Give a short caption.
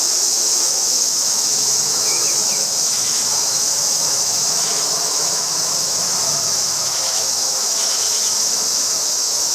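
Steady high-pitched drone of a summer insect chorus.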